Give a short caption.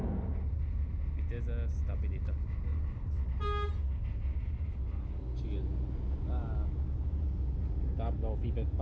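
Vintage Malaxa diesel railcar under way, heard from inside the car.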